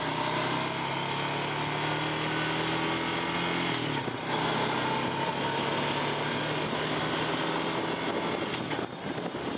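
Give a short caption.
Honda Rancher ES 350 ATV engine, a single-cylinder four-stroke, running under way on pavement.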